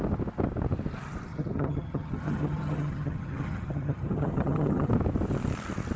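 Wind buffeting the microphone from a moving vehicle, over a steady rumble of engine and road noise.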